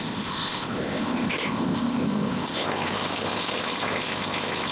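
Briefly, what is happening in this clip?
Aloo suji puri deep-frying in hot oil in a kadai.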